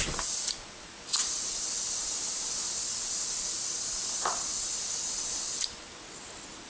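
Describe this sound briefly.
Motorcycle wheel with a newly mounted tyre bounced repeatedly on the floor, a quick run of thuds, to seat the tyre bead on the rim.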